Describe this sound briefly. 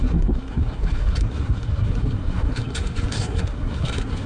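Steady wind buffeting on the microphone and the rolling rumble of a dog trailer's wheels on asphalt, with frequent small rattles and knocks from the trailer.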